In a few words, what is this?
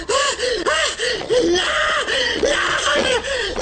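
man crying out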